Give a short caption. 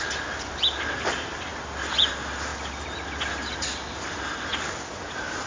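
Birds chirping outdoors.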